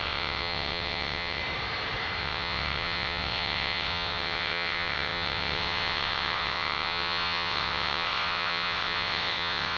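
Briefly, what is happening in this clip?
A Boeing 757-200's two turbofan engines at low taxi thrust as the airliner taxis close by. It is a steady jet whine, with a few held high tones over a rush of air, and the power stays level throughout.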